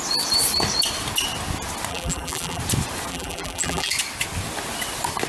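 Tennis balls struck by rackets and bouncing on a hard court during a rally: a string of sharp pops at irregular intervals.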